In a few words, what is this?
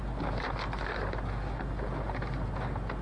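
paper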